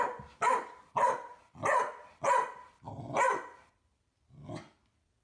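A dog barking in a quick run of about six short, high-pitched yaps, roughly 0.6 seconds apart, then one faint bark about four and a half seconds in.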